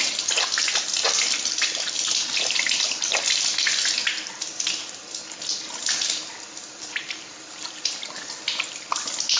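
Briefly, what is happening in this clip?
Tap water running and splashing over hands being rubbed together under the stream, a steady rush broken by many small splashes.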